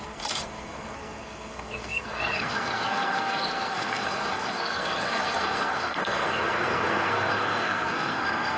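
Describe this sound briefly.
Outdoor bush ambience with birds chirping.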